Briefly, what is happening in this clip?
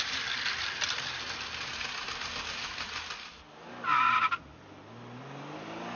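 Plarail toy train running on plastic track.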